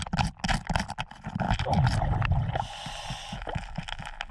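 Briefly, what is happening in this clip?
Heard underwater: a thin metal hand tool scraping and clicking against bedrock as it probes a crack.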